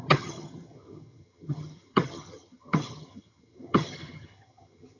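Five sharp knocks at irregular intervals of about a second, the first the loudest, heard over a video-call connection with a faint low background murmur.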